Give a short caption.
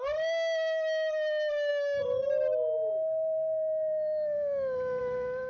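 Wolf howling.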